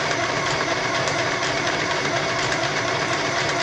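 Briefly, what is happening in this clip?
Compact electric sewing machine running steadily at speed, its needle stitching through a sheet of paper.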